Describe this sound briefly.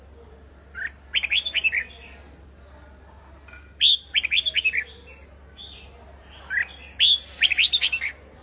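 Red-whiskered bulbul singing.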